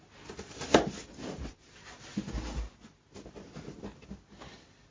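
Cardboard shipping box and its packing inserts being handled: rustling and scraping with a sharp tap about a second in and a dull thump a little later.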